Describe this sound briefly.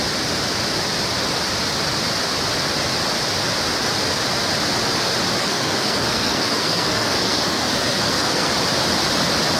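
Steady rush of river water over rapids, an even roar that grows slowly louder.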